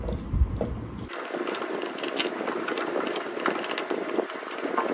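Rustling and crackling of things being handled and packed into a suitcase, a dense patter of small clicks. The sound changes abruptly about a second in, losing its low end.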